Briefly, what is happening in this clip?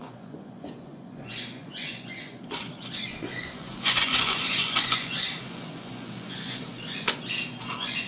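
Scissors snipping and rubbing at a slime-filled rubber balloon.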